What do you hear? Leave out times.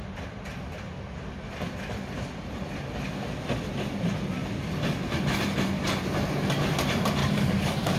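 A train passing by on the rails, its wheels clacking over the rail joints.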